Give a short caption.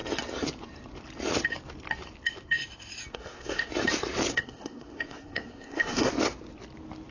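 Close-up eating sounds of spicy fried noodles: chewing and slurping, with chopsticks clicking and scraping against the bowl. There are many short clicks and several longer slurps throughout.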